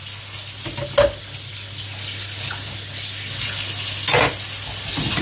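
Hot olive oil in a frying pan sizzling faintly around a few test drops of batter, a sign the oil has reached frying temperature. Two short knocks, like kitchenware being handled, come about a second in and at about four seconds.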